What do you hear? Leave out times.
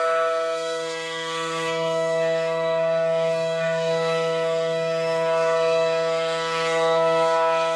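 ACA Allertor 125 outdoor warning siren, wired to run in reverse, sounding a steady alert chord from its 9/12-port rotor. Its loudness swells and fades as the horn rotates.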